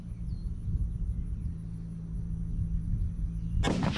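A single rifle shot from a Savage 110 bolt-action rifle in .204 Ruger: one sharp crack near the end with a short echo trailing off.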